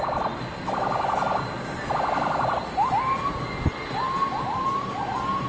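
Boeing 747-400 taxiing, its four turbofan engines giving a steady low rumble. Over it come repeated short rising whistle-like calls and three rattling trills in the first half. A sharp click falls about two-thirds of the way through.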